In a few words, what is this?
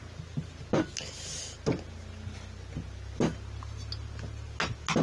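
hammer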